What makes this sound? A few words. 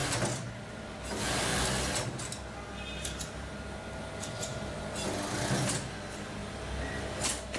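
sewing machine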